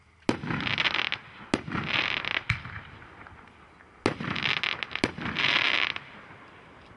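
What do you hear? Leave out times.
GLASS 'Blast Furnace' 500-gram firework cake firing.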